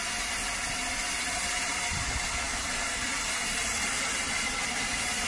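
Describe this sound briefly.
Peppercorn A1 class steam locomotive Tornado drifting into a station at low speed, its steam hissing and growing steadily louder as it approaches.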